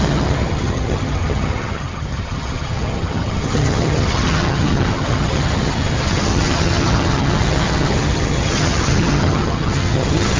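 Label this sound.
sea waves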